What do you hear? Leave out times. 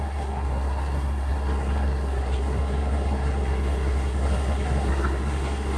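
Heavy diesel engine of construction machinery running steadily under load.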